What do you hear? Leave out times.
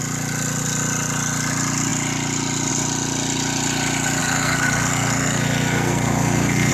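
Portable gasoline generator running steadily while powering a deep-well pump.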